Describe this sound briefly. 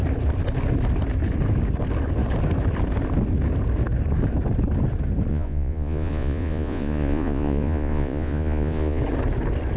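Wind rushing over the microphone of a camera on a moving mountain bike, with trail and bike noise underneath.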